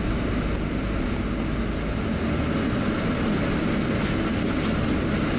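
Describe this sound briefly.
Upper-deck cabin noise of a VDL DB300 Wright Pulsar Gemini double-decker bus on the move: a steady rumble of engine and road.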